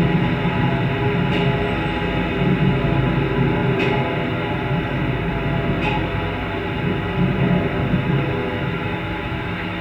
Vilnius, Lithuania, metallic stairs at the bridge
metallic staircase for pedestrians on the bridge. contact microphone recording